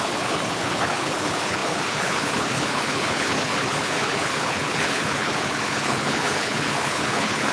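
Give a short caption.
Steady rushing noise of a motor-driven mixing kettle and surrounding factory machinery.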